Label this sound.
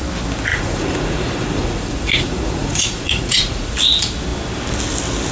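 knife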